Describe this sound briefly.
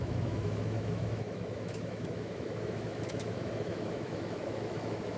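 Air conditioner starting up.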